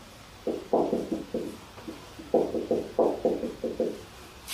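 Marker pen writing on a whiteboard: a run of short, faint strokes as letters are written, in two bursts with a pause between.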